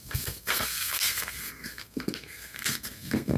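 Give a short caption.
Foil-backed origami paper crinkling and rustling as it is folded by hand and the creases are pressed flat, in short irregular scratchy crackles.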